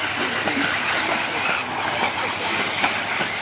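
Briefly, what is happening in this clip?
Several 1/10-scale electric four-wheel-drive offroad RC buggies racing on a dirt track, their motors whirring and tyres running over the dirt.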